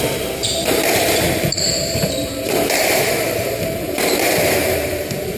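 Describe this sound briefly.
Squash rally.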